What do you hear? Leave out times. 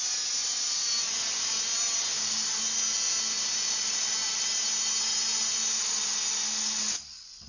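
Craftsman cordless angle grinder with a cut-off wheel cutting through the steel outer ring of a seized freewheel on a dirt-bike rear hub.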